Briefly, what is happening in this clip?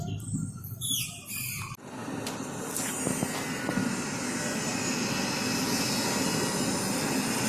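A few clicks and short squeaks.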